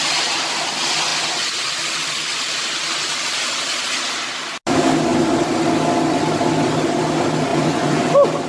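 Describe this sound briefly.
Stick (SMAW) welding arc hissing and crackling steadily over a constant mechanical hum.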